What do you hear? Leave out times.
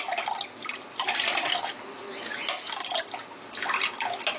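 Diluted liquid rennet poured in a thin stream into a stainless steel pot of warm milk while a spoon stirs it round. The liquid splashes, and the spoon makes irregular scrapes and clinks against the pot.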